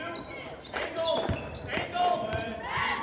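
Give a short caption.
A basketball being dribbled on a hardwood gym floor during play, with repeated bounces, and untranscribed voices calling out now and then, echoing in the gymnasium.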